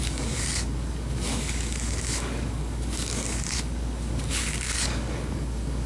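A Furminator deshedding tool raked through a timberwolf's thick coat in faint brushing strokes, about one a second, pulling out loose shedding undercoat.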